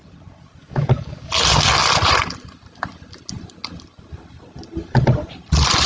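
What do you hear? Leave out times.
Plastic shrink wrap crinkling as it is torn and peeled off a cardboard game box, in two bursts.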